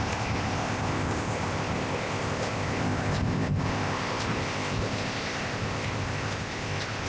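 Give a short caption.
A steady, even low engine rumble with a background hiss.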